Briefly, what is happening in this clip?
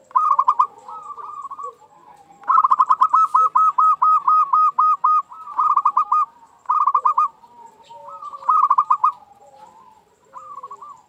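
Zebra dove (perkutut) singing its rolling coo.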